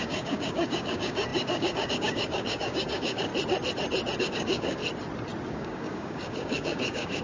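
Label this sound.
hand saw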